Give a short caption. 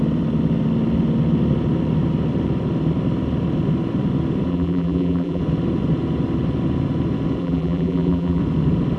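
Motorcycle engine running steadily at a constant cruising speed, mixed with wind and road noise, inside a road tunnel.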